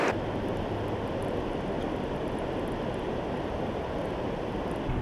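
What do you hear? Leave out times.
Outdoor riverbank ambience.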